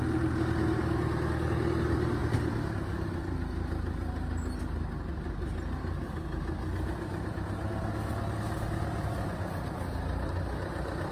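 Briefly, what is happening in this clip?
Engine of a tracked rice-hauling carrier running steadily as it crawls through boggy mud under a full load of rice sacks.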